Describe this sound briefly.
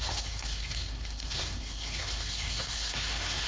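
Dry poppy stalks and seed heads rustling and crackling as they are handled, with scattered clicks.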